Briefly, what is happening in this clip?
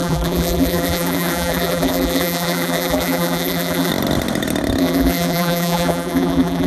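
Desert Aircraft DA-60 single-cylinder two-stroke petrol engine of a large radio-controlled Extra 300 aerobatic plane, running under throttle with its pitch rising and falling as the plane flies past. Wind buffets the microphone.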